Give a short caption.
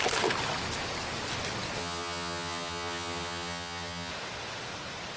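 Shallow river water flowing with a steady rush.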